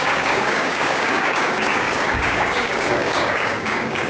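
Audience applauding in a large hall, steady clapping that begins to die down near the end.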